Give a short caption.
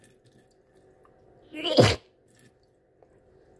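A girl making four short retching, cough-like noises in play, acting out the doll throwing up.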